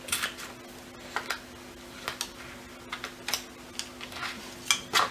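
Small handheld single-hole punch clicking as it punches out the ring holes in a paper planner insert: a string of short sharp clicks, many in close pairs, about one pair a second.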